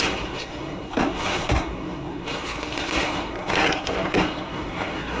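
Handling noise from a camera rubbing against a shirt, with light rustling and four short knocks, the loudest about a second and a half before the end.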